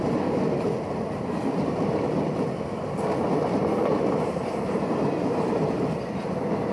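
Passenger coaches of an Indian Railways express train running past at close range, the steady noise of steel wheels on the rails.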